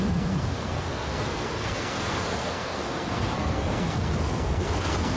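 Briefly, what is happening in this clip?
Heavy wind blowing in strong gusts.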